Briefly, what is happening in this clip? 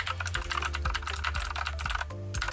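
Fast two-handed typing on a Redragon Daksa tenkeyless mechanical keyboard: a dense, continuous stream of key clicks.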